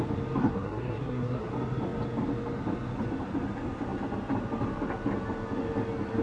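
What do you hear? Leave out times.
Caterpillar D6 bulldozer working under load: its diesel engine runs with a steady deep rumble and a high whine that dips briefly now and then, over the clatter of its steel tracks.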